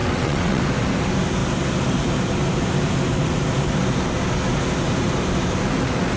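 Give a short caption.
Steady rush of air past a Schweizer SGS 2-32 glider in unpowered soaring flight. The wind noise is loud and unbroken, with a low rumble.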